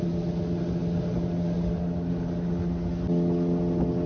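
Speedboat engine running at a steady pitch, with a rushing noise beneath it; it grows a little louder about three seconds in.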